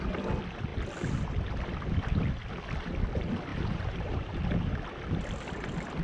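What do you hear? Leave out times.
Wind buffeting the microphone over water rushing and lapping along the hull of a Finn dinghy under sail.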